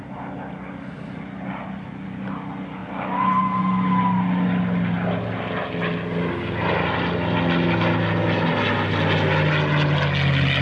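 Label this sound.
propeller airplane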